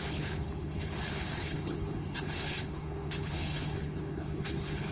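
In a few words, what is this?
shovel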